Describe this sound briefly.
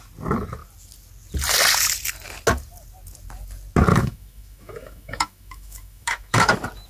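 Scattered knocks and clicks.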